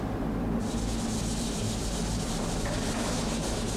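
Board duster rubbing across a chalkboard, erasing chalk writing: a steady scrubbing hiss that pauses briefly at the start and resumes under a second in.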